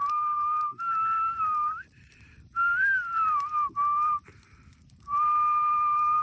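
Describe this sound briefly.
A person whistling a slow tune in short phrases of held notes with small glides up and down, loud against a low background with faint crackling from a small fire of dry leaves.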